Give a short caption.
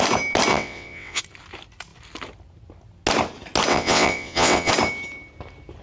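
Handgun fired in several rapid strings of shots at steel plate targets, the hits answered by a short high ringing ping from the steel.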